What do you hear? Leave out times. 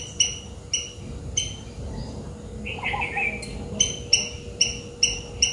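Wild birds calling: quick runs of short, sharp high chirps.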